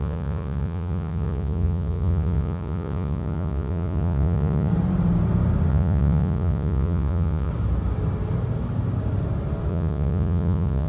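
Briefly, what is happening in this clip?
Cabin sound of a 2017 Gillig Low Floor 40-ft transit bus under way.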